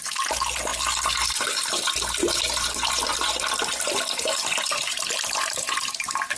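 Water running and splashing in a toilet bowl: a continuous rushing trickle, with a low hum in the first half.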